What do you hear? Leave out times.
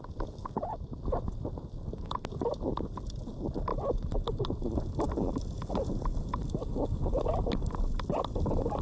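Water sloshing and gurgling around a diver's camera during a spearfishing dive, a low churning rumble with many scattered short clicks and knocks.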